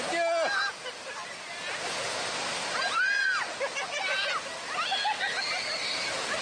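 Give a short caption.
Waterfall pouring steadily into a rock pool, with people in the water shrieking and giggling at the cold in several short, high-pitched outbursts over the rush of water.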